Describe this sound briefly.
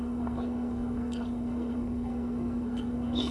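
Close-up chewing of rice and fried fish eaten by hand, with scattered wet mouth clicks and a few louder smacks, over a steady low hum.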